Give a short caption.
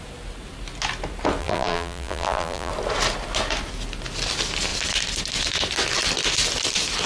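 Chocolate-bar wrappers crinkling and tearing as a Cadbury Dairy Milk Silk bar is unwrapped by hand.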